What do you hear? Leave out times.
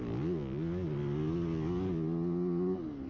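2019 Yamaha YZ450FX's single-cylinder four-stroke engine being ridden hard on dirt, rising and falling in pitch again and again as the throttle opens and closes and the gears change.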